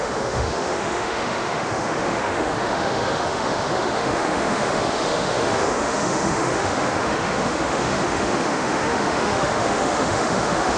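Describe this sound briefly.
Water rushing steadily through a channel between granite boulders.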